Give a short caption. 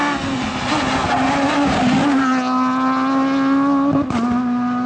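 Renault Clio S1600 rally car's 1.6-litre four-cylinder engine at high revs.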